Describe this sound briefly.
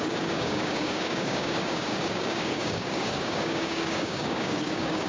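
Onboard audio of a Sky Surfer (Bixler) RC plane in flight: a steady rush of wind on the camera microphone with the electric motor and propeller whining underneath.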